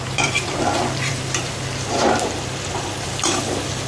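A spatula stirring potatoes and cauliflower in a kadhai, with about five separate scrapes against the pan over a light sizzle of the frying vegetables.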